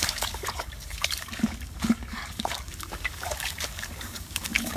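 Shallow muddy stream water sloshing and trickling, with many small irregular splashes and clicks as feet wade through it, over a steady low rumble.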